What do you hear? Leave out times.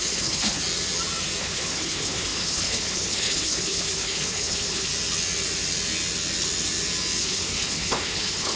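Bathroom sink tap running steadily into the basin, with a few light knocks.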